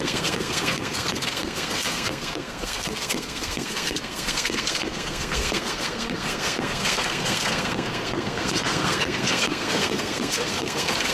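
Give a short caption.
Aerial fireworks going off in quick succession.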